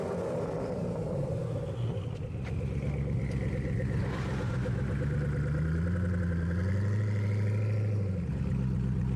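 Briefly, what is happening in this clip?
Koenigsegg One:1's twin-turbocharged 5.1-litre V8 idling and revving in short blips, with a high whistle rising and falling above the engine note.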